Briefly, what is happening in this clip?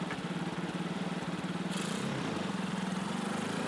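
A few sharp clicks of the tractor's throttle linkage being worked by hand.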